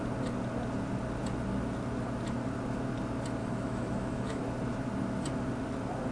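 Donmet 132A micro gas welding torch flame hissing steadily as it heats and welds a steel pipe joint, with a faint sharp tick about once a second.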